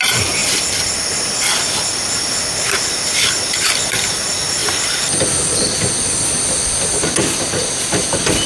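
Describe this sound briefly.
Steady high chirring of insects, with scattered sharp knocks of stones being set down and tossed onto other stones.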